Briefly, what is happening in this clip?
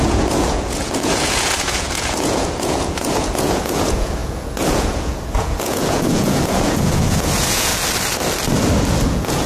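Aerial firework shells bursting one after another: repeated loud bangs, with crackling and sputtering between them.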